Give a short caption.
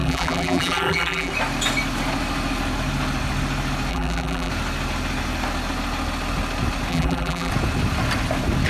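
Mack MR McNeilus AutoReach side-loader garbage truck's diesel engine running steadily while its automated arm empties a recycling cart. Air hisses and clanks are heard.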